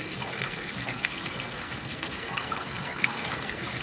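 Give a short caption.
Running water flowing steadily, a constant hiss with scattered small gurgles and splashes.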